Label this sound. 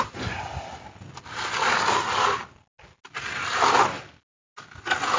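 trowel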